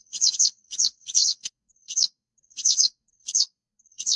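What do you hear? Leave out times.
Yellow wagtail contact calls.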